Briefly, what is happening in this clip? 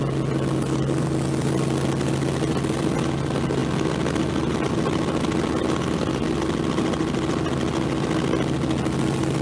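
Robinson R44 helicopter in steady cruise flight, heard from inside the cabin: a loud, even drone of its six-cylinder piston engine and rotors, with a constant low hum.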